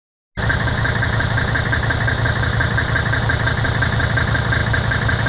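Mercedes-Benz W126 sedan's engine running steadily, with an even low pulsing. It cuts in about half a second in and cuts off suddenly near the end.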